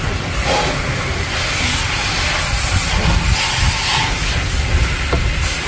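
Steady hiss of background noise, with a few light clicks near the end from a Phillips screwdriver working a sun visor's mounting screw.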